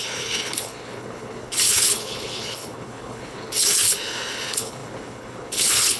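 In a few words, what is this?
electric motor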